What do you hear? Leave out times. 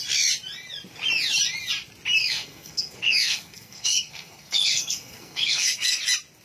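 A flock of lovebirds and sun conures calling over their food.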